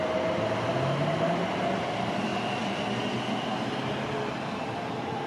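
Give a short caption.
Elizabeth line Class 345 electric multiple unit accelerating away, its traction motors giving a rising whine over a steady rushing noise.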